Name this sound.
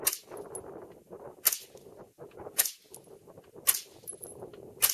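rifle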